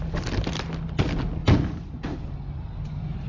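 A steady low hum under several sudden thumps and rustles on the microphone, the loudest about one and a half seconds in, as the handheld camera is moved about.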